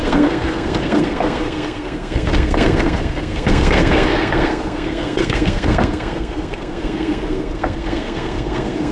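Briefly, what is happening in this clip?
Wind gusting against the microphone in uneven swells, over a steady droning tone and a few scattered knocks.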